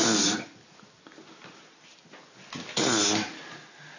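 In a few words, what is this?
cat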